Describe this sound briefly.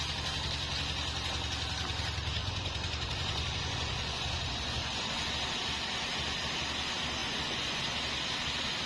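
Band sawmill running and sawing through a log, a steady machine noise with a high hiss.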